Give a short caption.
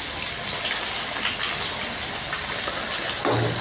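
Breaded chicken leg pieces deep-frying in hot oil in an aluminium karahi on high heat, early in the frying: a soft, steady bubbling hiss with fine crackles.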